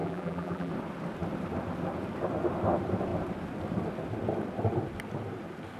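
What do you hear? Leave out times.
Thunder rumbling on and off over steady rain.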